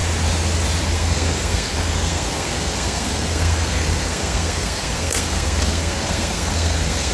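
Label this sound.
slingshot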